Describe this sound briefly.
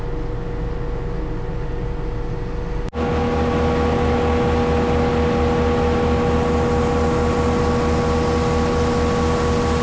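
Grain mill grinding moist corn into meal, a loud steady machine drone with a constant whine.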